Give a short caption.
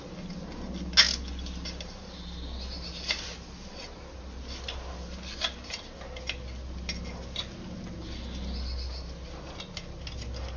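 Scattered small clicks and taps of plastic and metal parts as a turn-signal indicator and its wiring are fitted to a motorcycle license-plate holder bracket.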